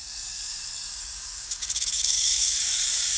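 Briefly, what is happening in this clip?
Rattlesnake shaking its tail rattle: a continuous high, dry buzz, the warning rattle.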